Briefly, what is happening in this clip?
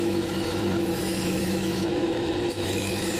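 Bench grinder fitted with a wire wheel, running with a steady motor hum while a rusty steel billhook blade is pressed against it. The wire bristles scrub rust off the blade in a continuous scratchy hiss, with brief breaks when the blade lifts off the wheel.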